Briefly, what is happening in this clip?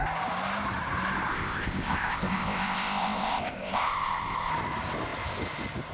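Nissan 200SX S13's turbocharged CA18DET inline-four revving hard while the rear tyres skid and squeal through a drift.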